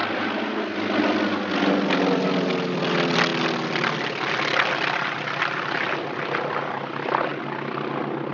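Two North American T-28 Trojans' radial engines and propellers droning loudly in a close-formation pass overhead. The engine note drops in pitch as the pair goes over, then carries on steadily as they climb away.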